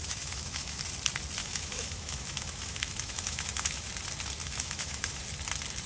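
A large burn pile ablaze: a steady low rush of flames with frequent sharp crackles and pops.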